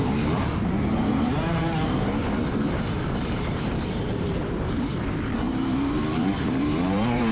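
Motocross dirt bike engine under hard throttle, its pitch repeatedly climbing and dropping as the rider works the throttle and gears, with a quick run of rising revs near the end.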